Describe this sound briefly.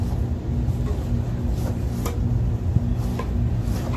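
A badminton rally.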